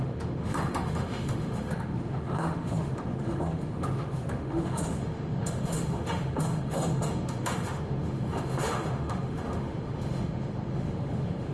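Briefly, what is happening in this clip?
Aluminum sluice legs and brackets clinking and knocking as the legs are fitted into the brackets and fastened by hand, with irregular sharp clicks scattered throughout. A steady low hum runs underneath.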